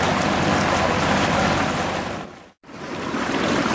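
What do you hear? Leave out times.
Water rushing and churning past a Westsail 32 sailboat's stern and rudder at about 5 knots.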